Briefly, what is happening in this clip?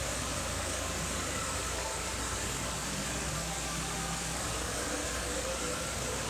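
Steady din of an indoor wave pool: water washing over the shallow pool floor, with a constant low hum and faint distant voices in the echoing hall.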